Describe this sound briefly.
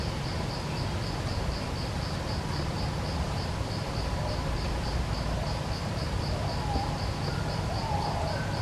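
Insects chirping in a steady, evenly pulsing high trill, over a low background rumble.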